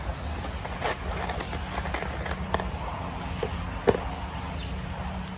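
Scattered small clicks and rattles of screws being picked out of a plastic tub, with one sharper click about four seconds in. Faint high chirps sound between about one and two and a half seconds in.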